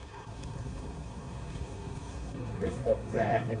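Steady low outdoor rumble, like distant traffic, with a voice coming in about three seconds in.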